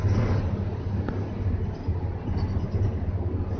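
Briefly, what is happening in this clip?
Inside a moving bus: the engine's steady low drone with road noise from the tyres, heard through the cabin.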